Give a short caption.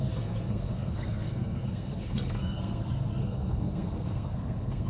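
A boat's motor running steadily with a low, even hum, with a few faint bird chirps over it.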